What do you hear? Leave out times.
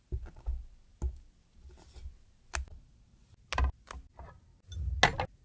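Silicone spatula folding thick cream-cheese batter in a glass bowl.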